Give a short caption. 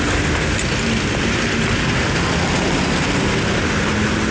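Road traffic: a Hino coach pulling away and a light truck approaching, their diesel engines running with a steady low hum.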